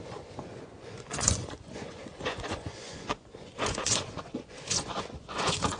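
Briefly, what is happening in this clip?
Knife blade pulled along a split spruce paddle blank, shaving and prying off slivers of wood.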